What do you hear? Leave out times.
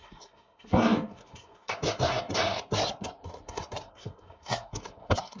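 Hand work on a concrete floor: rubbing and scraping with many sharp clicks and knocks, as fibreglass mesh is laid and fixed and a squeegee moves over the surface.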